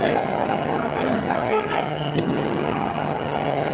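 Spectators shouting and chattering in a large hall, with a few thuds of wrestlers hitting the ring canvas.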